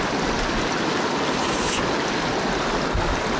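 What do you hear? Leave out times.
Steady rush of a flowing river's current.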